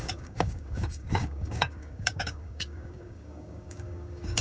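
Softened butter being spread over a thin sheet of dough with a small utensil in a baking pan: soft scraping with scattered light clicks of the utensil against the pan, the loudest clicks near the end.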